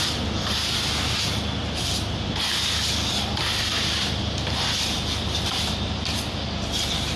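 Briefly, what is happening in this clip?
Steel trowels scraping wet screeding paste across a wall in repeated short strokes.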